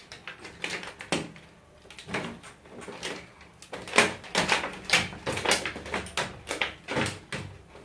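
Large white plastic sheet from a 55-inch LED TV's backlight being lifted and flexed by hand: irregular crackles, rustles and knocks of the stiff plastic, busier and louder from about the middle on.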